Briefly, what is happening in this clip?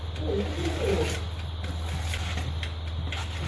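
Wire whisk stirring cake batter in a plastic bowl: soft, repeated swishing over a steady low hum.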